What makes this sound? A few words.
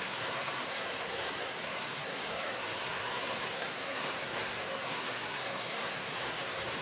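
floodwater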